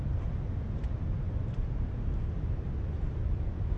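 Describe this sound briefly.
Steady rushing noise of fast-flowing river water and falls, unbroken, with a heavy low rumble underneath.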